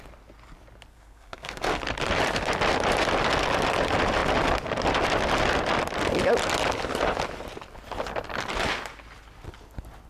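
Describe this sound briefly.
Compost being poured from a plastic sack into a plastic seed tray.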